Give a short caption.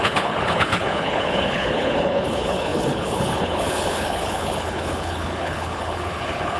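VIA Rail diesel-hauled passenger train approaching and passing. The locomotive's engine drone grows steadily louder.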